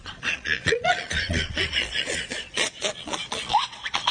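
A person laughing in rapid, repeated bursts, with a few short rising pitched sounds mixed in.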